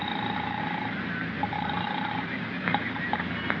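Telephone ringing heard down the line as a steady buzzing tone, twice: about a second, then a short pause and a shorter ring. A few faint clicks follow near the end as the call is picked up, over the hiss of an old recording.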